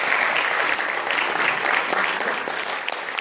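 Audience applauding: a dense, steady patter of many hands clapping, easing off slightly in the second half.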